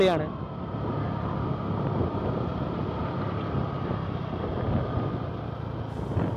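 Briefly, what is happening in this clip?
A two-wheeler's engine running steadily while riding, mixed with tyre and wind noise on the microphone.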